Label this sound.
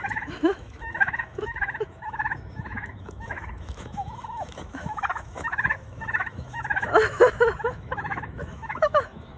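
turkey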